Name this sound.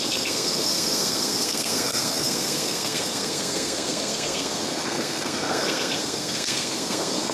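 insects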